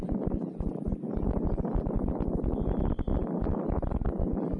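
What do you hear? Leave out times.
Wind buffeting an outdoor camera microphone, a loud rough rumble, over a murmur of distant spectator voices.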